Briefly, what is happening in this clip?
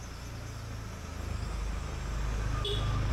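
A road vehicle passing by.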